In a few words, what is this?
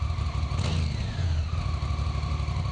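motorcycle engine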